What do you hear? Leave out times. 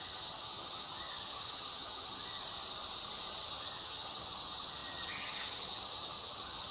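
A steady high-pitched hiss, with a few faint short chirps scattered through it.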